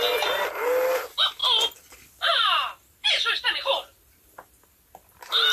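Spanish-language Mickey Baila y Baila (Dance Star Mickey) plush toy speaking through its small built-in speaker. It talks in several short, thin-sounding phrases, with brief pauses between them.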